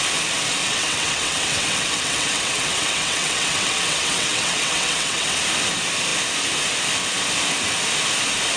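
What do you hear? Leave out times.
A steady, even hiss, strongest in the high range, with no breaks or changes in level.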